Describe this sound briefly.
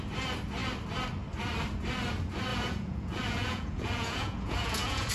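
Electric winch slowly dragging a truck chassis across the floor.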